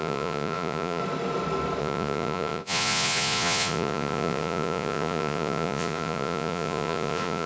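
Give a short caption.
Slag hammer chipping and scraping slag off a fresh flux-core weld bead on a steel I-beam, in quick runs of rasping taps broken by short pauses.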